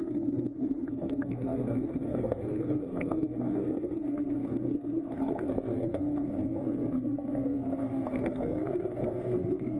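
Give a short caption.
Underwater wet-welding arc heard through the water.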